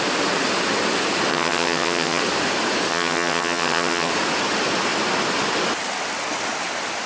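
Mumlava river water rushing and swirling through rock potholes, a steady rush. It drops a little in level about six seconds in.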